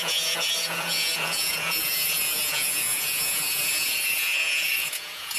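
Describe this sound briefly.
Angle grinder with a new cut-off wheel cutting through steel shim stock: a steady high-pitched grinding hiss.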